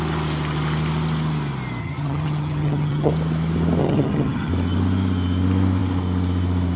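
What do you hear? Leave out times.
Rock-crawling Jeep's engine running under load as it climbs.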